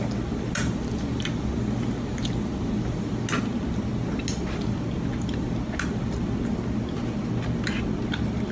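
A person chewing pizza and licking her fingers: wet mouth clicks and smacks scattered throughout, the loudest a little over half a second in, over a low steady hum.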